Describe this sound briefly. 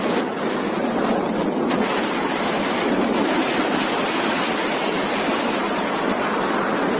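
Floodwater rushing through the open sluice gates of a dam or barrage.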